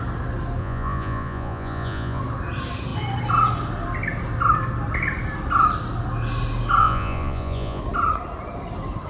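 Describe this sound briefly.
Several birds calling together.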